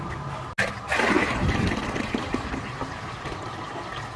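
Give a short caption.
Water poured from a clay pot splashing and gurgling into a small pool that already holds water.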